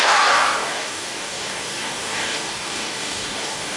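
A brief swish of a fabric jacket being handled, fading within about a second, then quiet room tone.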